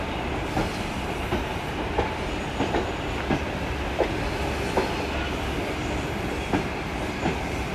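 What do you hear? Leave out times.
Electric suburban train rolling out of the station.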